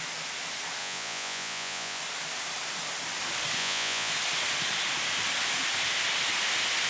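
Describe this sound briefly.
Several Märklin model trains running on their track, a steady metallic hiss of wheels rolling on the rails.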